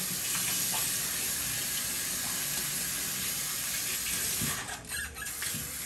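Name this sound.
water tap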